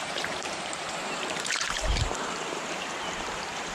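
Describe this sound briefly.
Stream water running steadily.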